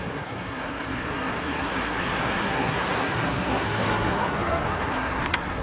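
Kawasaki ZXR250R's inline-four engine idling steadily through a Daishin Racing aftermarket muffler. A broad rushing noise swells and fades around the middle.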